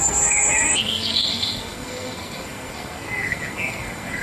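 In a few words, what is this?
birds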